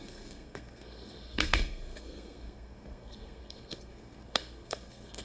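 Scattered computer keyboard and mouse clicks at a desk, with a louder clatter of a few clicks and a light thump about one and a half seconds in.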